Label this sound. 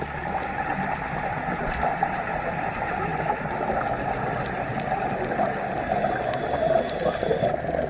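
scuba bubbles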